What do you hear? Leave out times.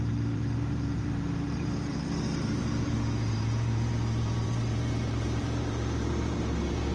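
Kubota B2601 compact tractor's three-cylinder diesel engine running steadily at working speed while mowing tall grass with its PTO-driven Land Pride FDR1660 finish mower.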